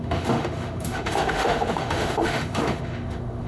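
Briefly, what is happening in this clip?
Paper shopping bag rustling as small cardboard product boxes are pulled out of it and handled, in several short, irregular bursts of crinkling and light taps.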